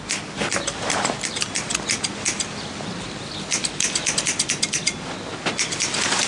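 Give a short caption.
Hair-cutting scissors snipping close-cropped hair: crisp metallic snips in quick runs, with short pauses between the runs.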